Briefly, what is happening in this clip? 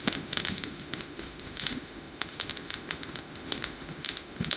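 Small open fire of dry brush and twigs crackling and popping in irregular sharp snaps.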